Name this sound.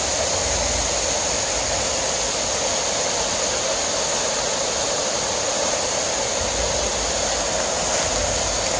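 river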